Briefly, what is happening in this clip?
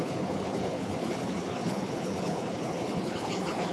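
Running noise inside an R160B subway car travelling through a tunnel: a steady rumble of wheels on rail with a low hum, and faint high wheel squeals that come and go.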